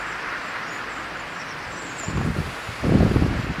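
Outdoor breeze: a steady rushing hiss, with gusts buffeting the microphone in two low rumbles about two and three seconds in.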